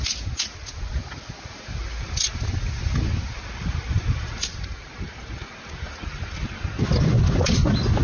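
A wood campfire gives a few sharp, widely spaced pops and crackles over a low outdoor rumble. The rumble grows louder about six and a half seconds in, with wind on the microphone.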